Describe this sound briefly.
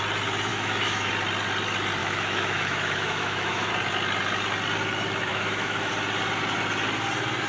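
Fiat 480 tractor's four-cylinder diesel engine running steadily at low pace under load, towing a trolley heaped with sugarcane.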